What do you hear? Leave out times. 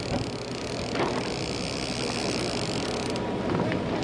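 Steady engine drone on a deep-sea fishing party boat, with wind and sea noise.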